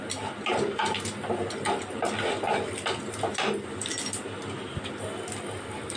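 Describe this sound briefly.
A wooden spatula knocking and scraping against a kadhai while whole garam masala is stirred in hot ghee.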